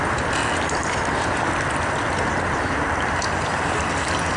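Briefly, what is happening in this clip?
Steady outdoor wind noise buffeting the microphone, with a few faint ticks.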